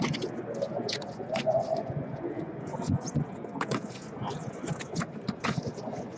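Clear plastic bag crinkling and a stack of card envelopes rustling as they are handled, in irregular sharp crackles and clicks.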